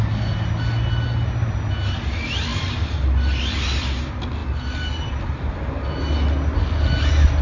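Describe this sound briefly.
Whine of an SC10 4x4 RC truck's Castle brushless electric motor as it tows a loaded wagon away.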